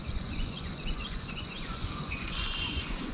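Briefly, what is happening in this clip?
Birds chirping here and there over a steady high-pitched drone, with a faint low rumble underneath.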